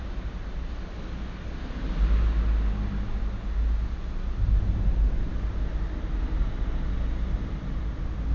cologne, nord, neusserstrasse, hinterhofgebäude, treppenhaus
Grosses Treppenhaus in hohem Industriehinterhofgebäude, diverse Schritte
soundmap nrw: social ambiences, topographic field recordings